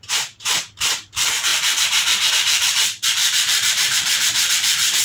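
Sandpaper (80 grit) rubbed by hand over a glued joint in a model bridge's board base to knock down high spots. A few separate strokes, then quick back-and-forth rubbing at about four to five strokes a second, with a brief pause about three seconds in, stopping near the end.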